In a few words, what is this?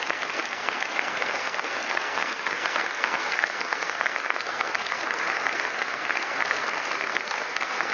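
applause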